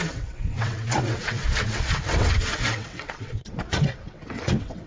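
Hand tools at work on the build site: a stretch of rough rasping strokes, then three sharp knocks near the end.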